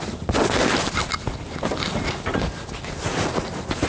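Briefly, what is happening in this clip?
Clothing rustle and small clicks and knocks from handling a clip-on microphone.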